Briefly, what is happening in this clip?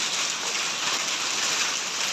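Heavy rain pouring steadily onto muddy ground and plants.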